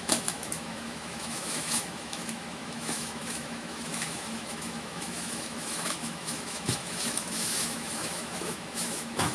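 Plastic wrapping and packing tape crinkling and rustling as a wrapped package is cut and pulled open with scissors, with sharp snips and clicks scattered through.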